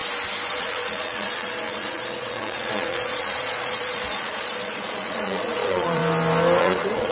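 Bissell CleanView upright vacuum cleaner running during a single up-and-back pass, a steady motor whine over a strong rush of air. Around five and a half to six and a half seconds in, the whine wavers and dips in pitch, then steadies again.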